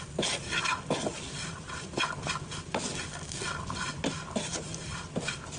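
Wooden spatula stirring cooked black chickpeas and grated coconut in a non-stick frying pan, with irregular scrapes, rattles and a few sharper knocks against the pan.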